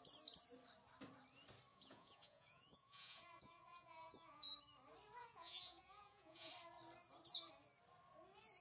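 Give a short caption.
White-eye (pleci) singing: rapid bursts of high, sharply falling chirps and twittering trills, with a couple of short pauses.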